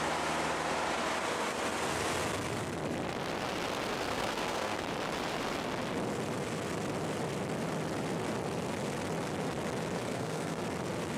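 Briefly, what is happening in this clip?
Light single-engine Cessna's piston engine and propeller at climb power, heard from inside the cabin as a steady drone with wind rush.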